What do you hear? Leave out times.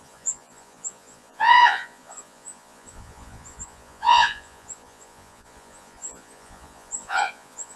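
Wolf whining.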